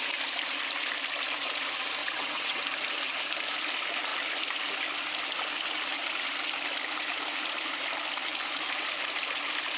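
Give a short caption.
Fountain water jetting and splashing steadily into a shallow metal basin: many small sprays and spouts pouring from sculpted metal paint tubes, a continuous splashing without breaks.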